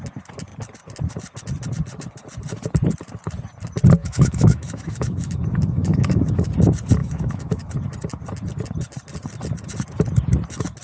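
Horse's hooves clip-clopping on a dirt and grass track, heard from the saddle, over a low rumble that swells and fades, loudest about halfway through.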